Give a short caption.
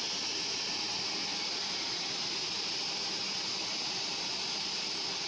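Large sawmill bandsaw ripping a mahogany beam lengthwise: a loud, steady machine drone with a high hiss from the blade cutting the wood.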